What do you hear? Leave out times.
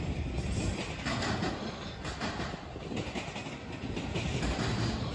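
Freight train's autorack cars rolling past at close range: a steady heavy rumble, with wheels clacking over the rail joints in repeated groups as each car's wheel sets go by.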